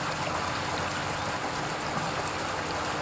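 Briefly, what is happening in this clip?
Garden fountain's water trickling and splashing steadily off the rim of a statue's umbrella into the basin.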